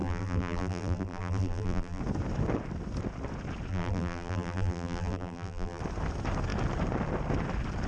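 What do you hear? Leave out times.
Wind buffeting the microphone of a cyclist riding a road bike at speed: a steady, loud, low rushing noise with constant flutter.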